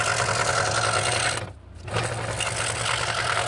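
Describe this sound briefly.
Scroll saw running, its reciprocating blade cutting fretwork through thin, soft wood under a paper pattern, with a steady motor hum under the cutting noise.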